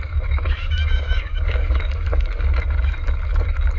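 Rumble and rattle of a dog-pulled racing cart rolling over rough ground, with wind buffeting the mounted microphone and many small clicks. A brief high-pitched call comes about a second in.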